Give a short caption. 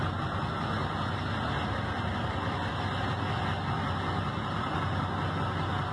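Kenworth T800 semi tractor's diesel engine idling steadily.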